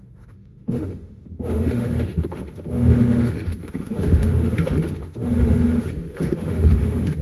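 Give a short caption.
Mueller Popmatic 8 kg top-load washing machine, fitted with a Colormaq agitator, agitating water with no clothes in the tub.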